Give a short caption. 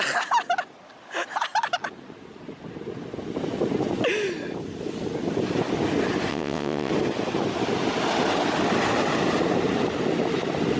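Ocean surf breaking and washing up the beach, mixed with wind buffeting a microphone that has no windscreen.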